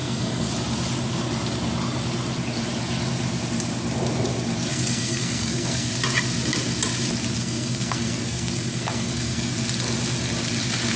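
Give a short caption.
Sliced onions sizzling in a nonstick frying pan as they are stirred with a metal utensil, with small scattered clicks of the utensil against the pan.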